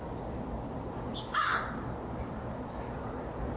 Sound effects > Animals
A flock of angry crows cawing from treetop to treetop.